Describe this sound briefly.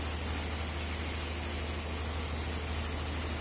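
Large band sawmill running steadily as it saws through a big trembesi (rain tree) log, a constant machine drone with a high hiss.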